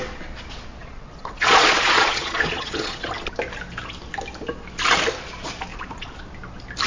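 Liquid splashing in three short bursts, about one and a half, four and a half and six and a half seconds in, with small clicks and drips between them.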